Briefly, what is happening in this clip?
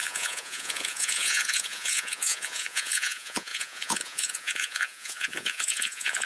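Hard plastic and metal parts clicking, scraping and rattling irregularly as the retaining ring and clamp on a Solo backpack sprayer's pump are worked loose by hand, with a few sharper knocks.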